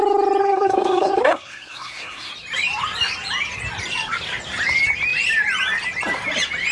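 A loud, drawn-out squawk of about two seconds that ends in an upward glide, followed by many caged birds chirping and whistling together.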